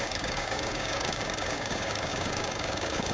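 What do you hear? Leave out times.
Longarm quilting machine running and stitching at a steady speed, its needle cycling continuously as the foot follows the arc ruler.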